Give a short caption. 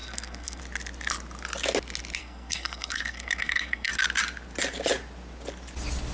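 Raw eggs being cracked and emptied into a ceramic bowl: scattered sharp knocks of shell on the rim, with the wet plop of the contents.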